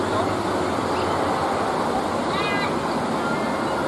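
Steady outdoor ground ambience, with one short, high, wavering call about two and a half seconds in.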